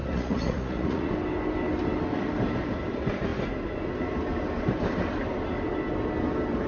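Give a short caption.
Passenger cars of the Canadian Pacific Holiday Train rolling past at speed: a steady rumble and rattle of steel wheels on the rails.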